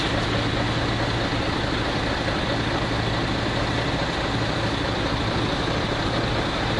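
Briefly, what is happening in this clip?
Mercedes-Benz dump truck's diesel engine running steadily with a constant low hum as the truck moves slowly, mixed with steady tyre and road noise.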